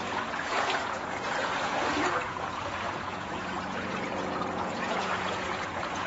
Ptasi Raj, Gdańsk, Poland - Grobla tama
Grobla mała tama